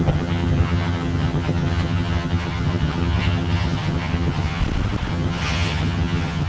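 Steady low rumble and hiss of a long freight train rolling away, fading out just before the end.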